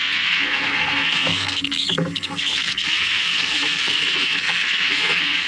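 Water rushing and splashing along a sailboat's hull as it sails, a steady hiss, mixed with wind. There are a few light knocks, about four times.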